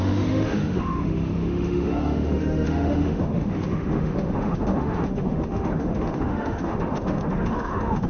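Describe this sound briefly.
Hooves of a pair of race bulls clattering on a paved road as they pull a flat wooden cart, with the cart's wheels rolling along.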